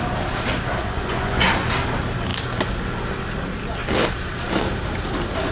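A crisp fortune cookie being broken and eaten: faint crunches over quiet room tone, with two sharp cracks close together near the middle.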